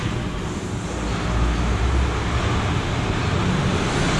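Steady low rumble with a hiss over it, without distinct knocks or tones.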